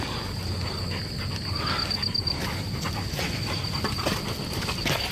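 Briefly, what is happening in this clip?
Footsteps on a rocky, leaf-strewn dirt trail: faint scuffing.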